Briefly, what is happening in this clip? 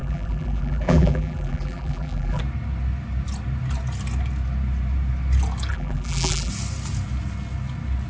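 Kitchen cooking sounds over a steady low hum: liquid seasonings such as soy sauce poured into a pot of water, with sharp knocks of bottles and utensils.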